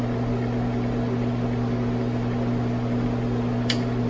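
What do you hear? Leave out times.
Steady electrical hum of running lab equipment, low and unchanging.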